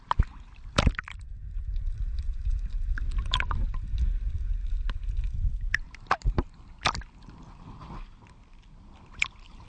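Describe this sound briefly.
Sea water sloshing and splashing around a waterproof action camera at the surface, with many sharp splashes and clicks. There are two long stretches of loud, low, muffled rumble.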